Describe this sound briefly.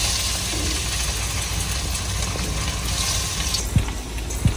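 Kitchen cooking noise: a steady hiss like food frying in a pan or a tap running, with a few sharp knocks of utensils. The sound changes abruptly a few times.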